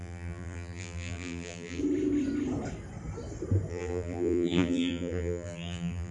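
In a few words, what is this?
pigeon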